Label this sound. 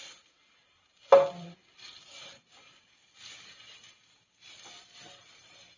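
frying pan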